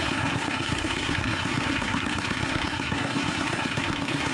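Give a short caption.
An engine idling steadily with a rapid, even beat.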